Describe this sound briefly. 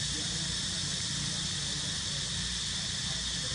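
Steady high-pitched chorus of insects droning in the trees.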